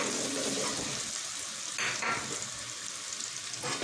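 Chopped garlic sizzling in hot oil in a metal kadhai while a metal spatula stirs and scrapes it, with two sharp knocks of the spatula on the pan about two seconds in.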